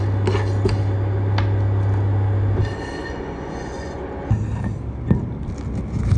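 Dry fenugreek seeds rattling and scraping in a nonstick frying pan as they are stirred with a spoon while roasting, over a steady low hum that stops about two and a half seconds in. Near the end a stone pestle starts knocking in a granite mortar, crushing the roasted seeds.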